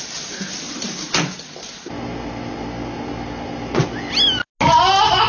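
Cat meowing: a short high call a little past the middle, then louder, wavering calls in the last two seconds.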